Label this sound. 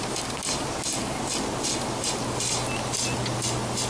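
fly line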